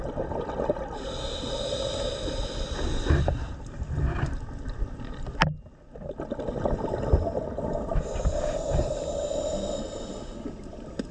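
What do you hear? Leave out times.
Scuba regulator breathing heard underwater.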